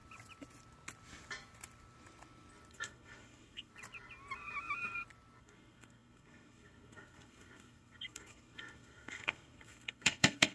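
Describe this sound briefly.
Hens feeding from a plastic tub.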